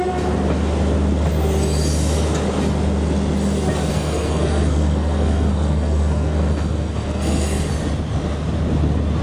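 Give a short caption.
Steady low drone of an end-on-generation (EOG) power car's diesel generators, heard inside a closed coach as the train moves off, over the rumble of the wheels.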